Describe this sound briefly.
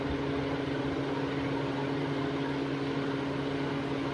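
Steady low hum of an electric motor with an even hiss over it, unchanging throughout.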